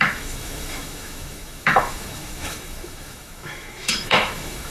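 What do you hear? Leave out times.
Chef's knife knocking on a wooden cutting board a few separate times while chopping raw chicken.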